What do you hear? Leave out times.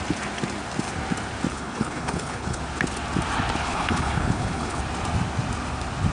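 A ridden horse's hooves thudding dully on sand arena footing at a trot, a steady run of soft hoofbeats.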